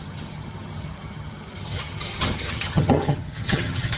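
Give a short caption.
Kitchen handling noises: a couple of clicks.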